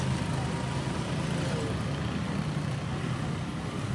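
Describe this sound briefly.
An engine runs at a steady low pitch.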